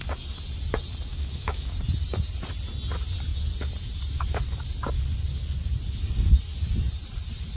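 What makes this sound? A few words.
cicadas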